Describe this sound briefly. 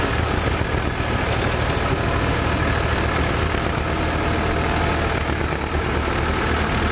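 Tractor engines running steadily under load as they pull a potato harvester slowly along the rows.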